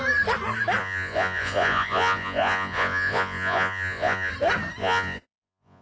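Rhythmic snickering laughter, a run of short rising 'heh' sounds about two or three a second, that cuts off abruptly near the end.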